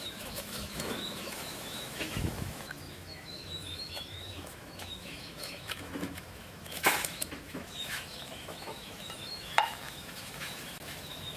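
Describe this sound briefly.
Hands rustling and pressing sliced vegetables and herb stalks down into a hollowed-out pumpkin.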